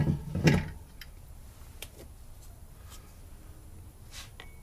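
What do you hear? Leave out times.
Metal clutch parts, a pressure plate and friction disc, being handled and set down on a wooden workbench: scattered light clicks and knocks.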